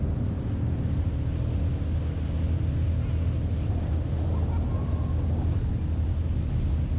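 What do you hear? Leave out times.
Sea-Doo Spark jet ski running under way, its engine drone buried in wind buffeting the microphone and the rush of water spray off the hull. The mix stays loud and steady.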